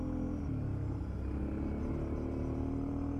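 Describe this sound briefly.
ATV engine running under throttle on a dirt trail.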